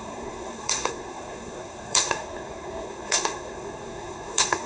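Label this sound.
remote button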